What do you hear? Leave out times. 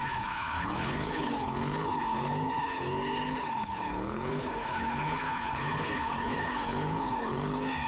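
A car sliding in a donut: a continuous high-pitched tire squeal.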